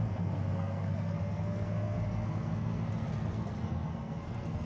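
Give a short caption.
Diesel bus engine idling steadily, heard from inside the passenger saloon.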